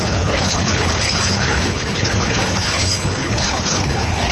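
Miniature ride-on toy train running along its narrow-gauge track, a steady rumble of wheels on rails heard from on board.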